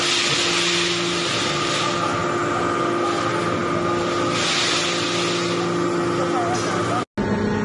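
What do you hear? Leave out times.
Hydraulic metal-chip briquetting press running: a steady hum from its hydraulic pump and motor, the lowest tone dropping in and out several times as the press cycles.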